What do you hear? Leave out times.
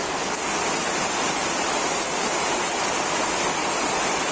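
Heavy rain falling in a steady downpour, with runoff pouring off corrugated metal roof edges onto waterlogged ground.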